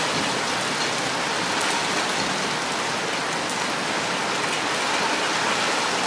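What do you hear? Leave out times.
Steady rain falling in a forest.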